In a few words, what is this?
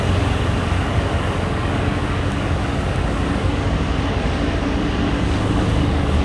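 truck engine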